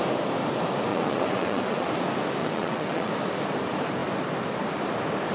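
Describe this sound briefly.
Ocean surf washing onto a low-tide beach: a steady, unbroken rushing wash that swells and eases gently, with no single wave breaking sharply.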